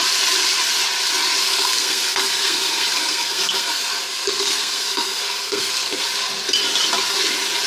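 Sliced onions frying in hot ghee in a cooking pot: a steady sizzle, with a spoon scraping and knocking against the pot now and then as they are stirred. The onions are at the stage of being browned lightly.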